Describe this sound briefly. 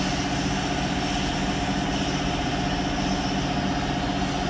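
A power tool's motor running steadily and loudly.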